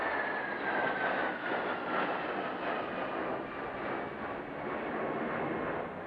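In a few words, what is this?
jet engine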